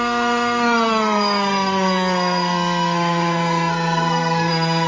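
A steady whine with many overtones in the Cessna 150's cockpit audio. Its pitch sinks over a second or two and then holds level, following the slowing of the engine and propeller as the plane turns.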